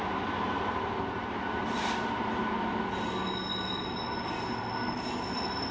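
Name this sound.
freight train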